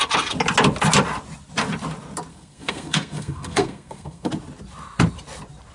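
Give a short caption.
Irregular clicks, knocks and rattles from inside a Nissan Murano Z51 front door as hands fit the outside handle's opening cable and rod back onto the lock mechanism, plastic parts and rods striking the sheet-metal door, with rustling between the knocks.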